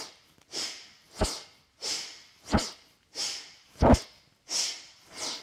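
A woman's strong, rhythmic breathing during an arm-swinging yoga exercise: short forceful rushes of breath, about one and a half a second, with every other one sharper and harder.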